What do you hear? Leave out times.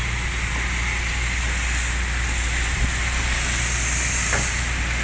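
Heavy diesel engines running steadily while a Hyundai excavator loads soil into a dump truck.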